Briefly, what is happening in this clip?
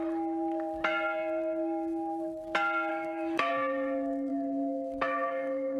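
Church bells tolling slowly, with about five strikes that each ring on into the next.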